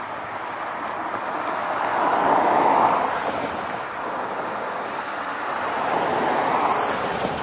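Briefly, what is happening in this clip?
Distant vehicle engine noise.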